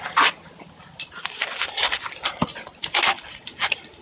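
A dog playing fetch close by, with a short sharp sound about half a second in, then a quick run of high-pitched jangling and rattling bursts through the middle.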